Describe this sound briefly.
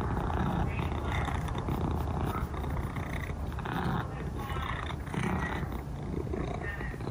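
Long-haired cat purring loudly: a steady low rumble while it is stroked.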